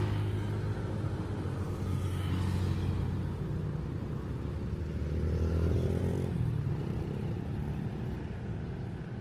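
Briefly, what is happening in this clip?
Street traffic: engines running and road vehicles passing close by one after another.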